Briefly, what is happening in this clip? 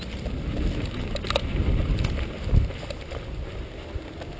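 Mountain bike riding over bumpy grass: a low rumble of tyres and wind on the microphone, swelling and fading, with frequent sharp clicks and rattles from the bike jolting over the ground.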